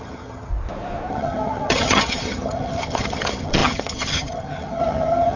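Broken masonry and rubble clattering and crashing as it is shifted, with sharp impacts about one and a half seconds in and the loudest one near three and a half seconds in, over a faint wavering tone.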